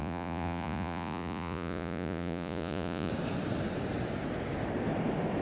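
Surf washing on the beach with wind buffeting the microphone: a steady, unbroken rush of noise.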